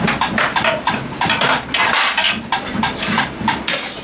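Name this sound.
hammer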